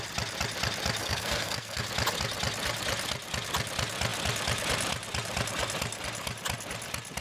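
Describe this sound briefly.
Antique stationary engine running steadily with a fast, even beat, driving belt-powered machinery that clatters along with it: first an old wooden-tub washing machine's gear mechanism, later a pump jack working a cast-iron hand pump.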